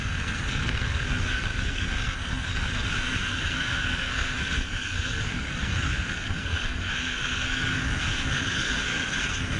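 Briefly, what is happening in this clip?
Jet ski running at speed across a lake: steady engine and jet-pump noise with heavy wind buffeting on the camera and water rushing past.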